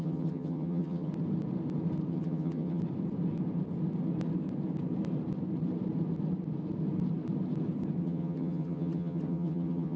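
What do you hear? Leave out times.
Airbus A320 cabin noise during the climb after takeoff: engine and airflow noise make a steady low rumble, with a faint steady high tone above it.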